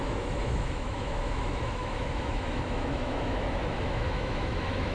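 Steady rush of wind on the microphone with road rumble underneath, from a rider moving fast downhill; faint steady tones sit under the noise.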